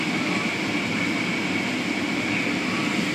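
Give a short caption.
Automatic car wash running.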